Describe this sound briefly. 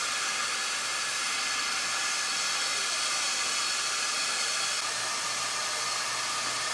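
Stainless-steel electric rice-flour mill running steadily as it grinds rice into flour, with a humming motor.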